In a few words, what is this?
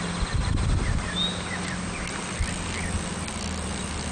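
outdoor ambience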